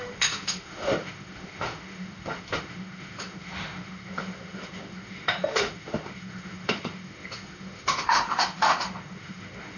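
Dishes and utensils clinking against each other in scattered sharp clicks, with a louder cluster of clinks about eight seconds in, over a low steady hum.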